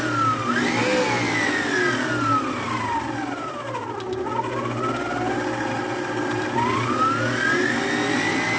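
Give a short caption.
Stand mixer motor whirring as its wire whisk beats egg whites and sugar into stiff-peak meringue.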